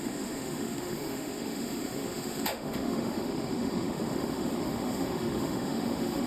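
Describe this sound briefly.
Both propane burners of a Coleman two-burner camp stove burning on full, a steady low rush of gas flame.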